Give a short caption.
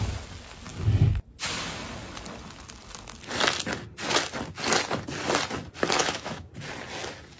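Hands squeezing, kneading and pressing slime, making a quick series of sharp, wet clicks and pops as trapped air is squeezed out.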